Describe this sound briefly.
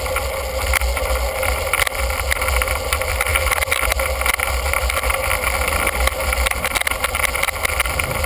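Wind buffeting a bicycle-mounted camera's microphone while riding, a steady fluttering rumble mixed with road noise.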